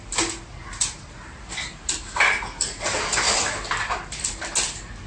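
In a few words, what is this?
wood fire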